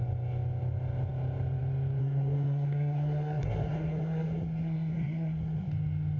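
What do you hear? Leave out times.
Race car engine heard from inside the cabin, running hard on track. Its pitch rises and falls slowly as the car accelerates and brakes.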